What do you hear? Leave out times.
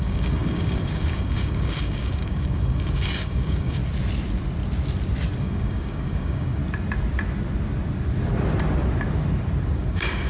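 Thin plastic packaging crinkling and rustling as small microscope parts are unwrapped and handled.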